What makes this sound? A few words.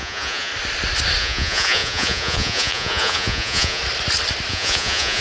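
footsteps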